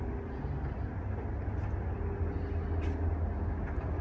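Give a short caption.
A steady low rumble, with a few faint footsteps on a tiled floor.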